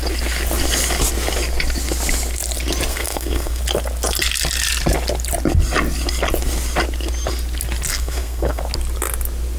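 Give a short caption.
Close-miked chewing and biting of a McMuffin breakfast sandwich: irregular wet mouth smacks and lip clicks.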